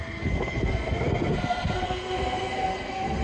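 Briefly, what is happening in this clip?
Electric train moving through the station, with a motor whine that climbs slowly in pitch and irregular heavy clunks from the wheels over the track.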